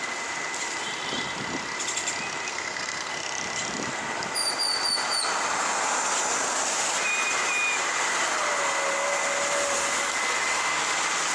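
Inline skate wheels rolling on asphalt, a steady rolling noise that grows slowly louder as a skater nears, with a thin steady high whine under it.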